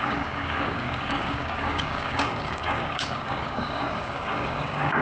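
Fried onions tipped from a bowl into a pan of simmering gravy: a few faint taps of the bowl and spoon over a low simmering hiss.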